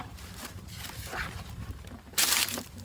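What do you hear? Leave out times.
Irregular knocks and rustles of a plastic bucket and PVC pipe fish traps being handled and lifted, over a low outdoor rumble.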